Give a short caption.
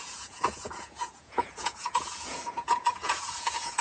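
A hand-cranked coffee mill with a ceramic burr grinding beans.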